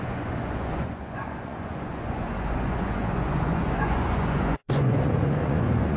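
Road traffic on a city street: a steady wash of car and tyre noise. The sound cuts out for an instant about four and a half seconds in, and a low steady engine hum then runs under the traffic.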